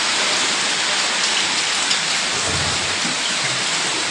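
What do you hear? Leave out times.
Steady rain falling on wet ground and surfaces, with a few dull low thumps.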